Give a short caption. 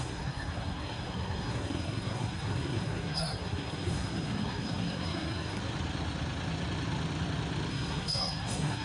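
A large bus engine idling close by, a steady low rumble, with people's voices mixed in around it.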